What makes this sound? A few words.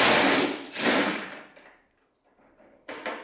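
impact driver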